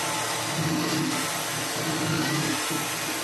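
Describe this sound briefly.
Corded electric drill running and boring into a wooden kitchen-cabinet panel.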